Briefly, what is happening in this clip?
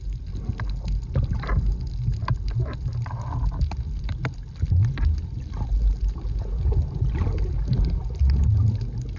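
Muffled underwater sound picked up by a camera held below the surface: a steady low rumble of moving water with irregular sloshing and bubbling swells and small scattered clicks.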